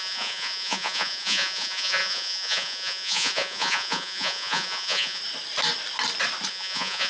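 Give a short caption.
Eating sounds: a spoon clicking and scraping on a steel plate and crunchy chewing of puffed rice and fried fritters.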